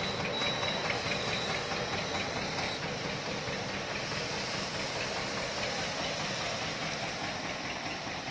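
Tractor engine running steadily while it powers a disinfectant sprayer, with the hiss of the hose spray. The sound fades gradually near the end.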